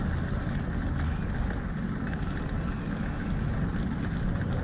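Insects trilling in short high-pitched bursts, with a brief high note about two seconds in, over a low steady rumble.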